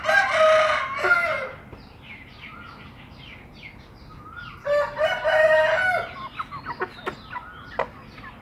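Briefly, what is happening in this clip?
Game chickens clucking in short bursts.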